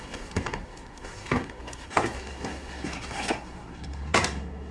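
A hand rummaging through a cardboard box of small household items: a handful of separate knocks and rustles as objects are moved. A low steady hum comes in about halfway through.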